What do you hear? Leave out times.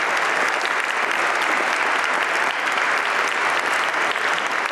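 Wedding congregation applauding.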